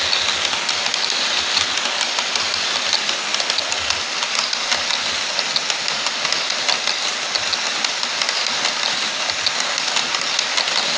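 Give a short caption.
HO-scale model freight train of Taki 43000 tank wagons and Koki 104 container wagons rolling past on Kato Unitrack, the wheels making a fast, dense, steady clatter.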